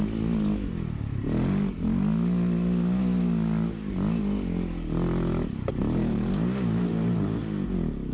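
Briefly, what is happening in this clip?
Dirt bike engine running loud, its pitch rising and falling again and again as the throttle is worked on a climb through loose forest ground.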